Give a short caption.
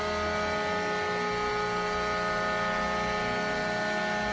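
Atlanta Thrashers' retro arena goal horn sounding one long, loud, steady blast, the signal of a goal scored.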